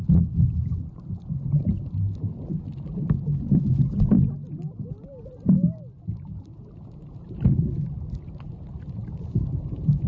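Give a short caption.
Muffled underwater noise from a phone held beneath the surface: low rumbling and sloshing water with irregular knocks and swells, all dull and bass-heavy.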